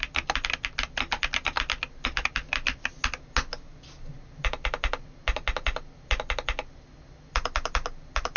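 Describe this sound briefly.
Typing on a Monsgeek M3W mechanical keyboard with Akko V3 Cream Blue Pro tactile switches and PBT keycaps.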